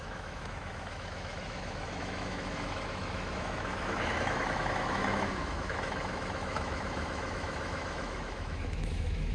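John Deere compact tractor's diesel engine running as its front loader lifts a load, growing louder about four seconds in.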